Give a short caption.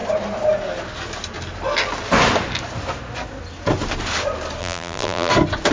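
Knocks and scrapes of a white wooden wall cabinet being handled and positioned against the van wall.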